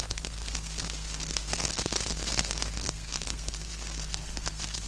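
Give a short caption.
Wood fire crackling and popping in a fireplace, with many irregular sharp snaps, over a steady low hum.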